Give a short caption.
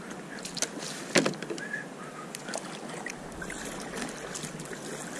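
Small sea waves lapping against a kayak hull, with scattered light clicks and knocks of gear on the boat.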